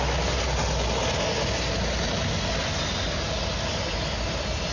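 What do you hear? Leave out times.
Autorack cars of a fast CSX freight train rolling past at high speed: a loud, steady roar of steel wheels on rail with a constant ringing tone riding above it.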